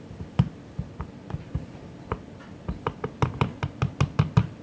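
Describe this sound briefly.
Light taps on a small metal mesh strainer as it is tapped to sift mica powder over soap. A few scattered taps come first.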